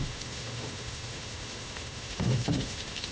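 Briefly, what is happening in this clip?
Cornstarch-dusted cod fillet sizzling and crackling steadily in hot oil in a pan.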